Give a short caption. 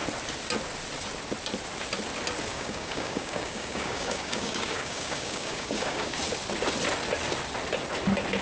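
Spaghetti sauce sizzling in a metal pot, with a metal spoon clicking and scraping against the pot as it is stirred.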